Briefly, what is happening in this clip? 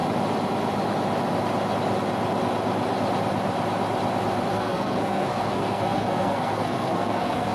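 Mack EM7 inline-six diesel of a dump truck running steadily while the dump body is lowered on its PTO-driven hydraulic hoist.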